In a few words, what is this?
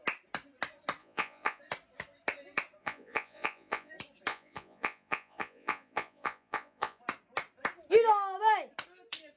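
hand clapping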